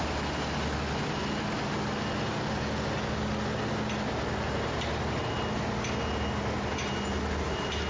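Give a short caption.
Heavy diesel engine of a heavy-haul truck and modular trailer running steadily with a low drone, under a high warning beeper that repeats evenly throughout.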